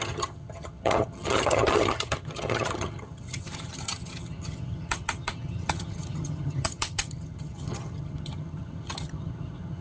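Plastic crinkling and clicking as a toy figure is pulled from a clear plastic blister tray and handled, with the busiest crinkling around one and a half seconds in and scattered clicks after that.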